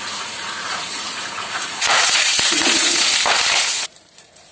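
Tap water running onto vegetable pieces being rinsed by hand in a plastic colander, then about two seconds in an abrupt switch to tofu cubes frying in hot oil in a wok, a louder sizzle with scattered crackles. A little after four seconds the sizzle stops suddenly and it goes much quieter.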